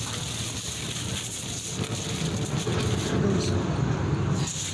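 Steady roadside traffic noise with indistinct voices in the background.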